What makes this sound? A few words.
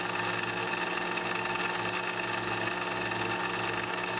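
lathe motor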